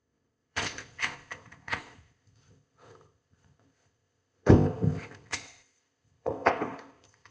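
Metal tool knocks and clatter as a T-handle spark plug wrench is picked up off a wooden bench, fitted over a chainsaw's spark plug and turned to remove the plug. A few light knocks come first, then the loudest pair of clunks about four and a half seconds in, and another shortly after.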